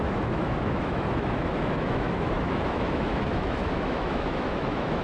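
Surf washing onto a sandy beach, heard as a steady, unbroken rush, with wind rumbling on the microphone.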